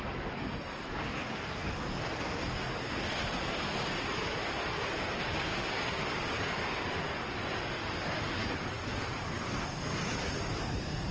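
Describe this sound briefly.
Honda CB500X parallel-twin motorcycle engine running while under way, mixed with a steady rush of wind noise on the camera microphone.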